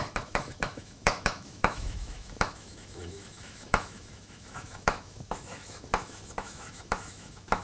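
Chalk writing on a blackboard: a string of irregular sharp taps and short scratches as the chalk strikes and strokes the board.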